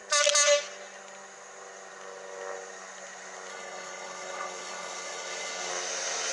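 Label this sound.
train horn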